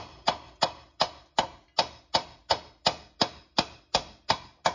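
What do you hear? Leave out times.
Hammer blows on the steering knuckle of a 2003 Saturn L200, driving out the lower ball joint stud. A few scattered strikes come first.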